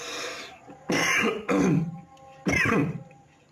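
A man clearing his throat: three short, rough bursts about a second apart.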